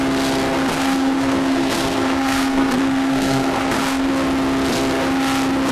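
Stepper motors of a homemade CNC hot-wire foam cutter running with a loud, steady whine as the machine slowly feeds the wire through the foam.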